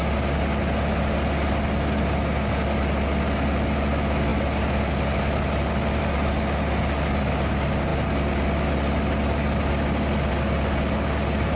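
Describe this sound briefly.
Piston engine and propeller of a light single-engine airplane running steadily in flight, a constant drone heard from inside the cockpit.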